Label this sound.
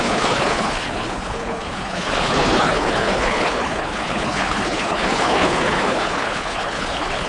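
sea waves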